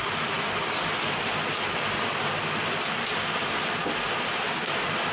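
Low steady background hiss with about five faint, irregular clicks.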